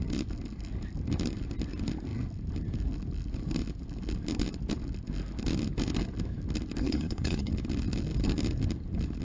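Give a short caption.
Mountain bike ridden along a dirt singletrack: a steady rumble of the knobby tyres on the trail, with frequent clicks and rattles from the bike over the bumps.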